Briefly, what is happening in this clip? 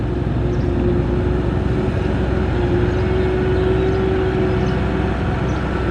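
Kubota M6040 tractor's diesel engine running under load as it pulls a loaded trailer through mud.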